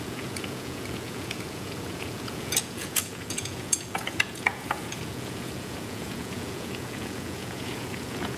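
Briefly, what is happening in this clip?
Ramen broth boiling with a steady bubbling hiss in a stainless steel pot.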